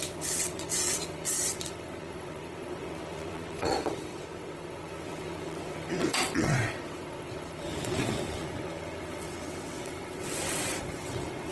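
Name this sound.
spray paint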